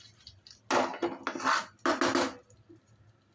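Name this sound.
spatula in pan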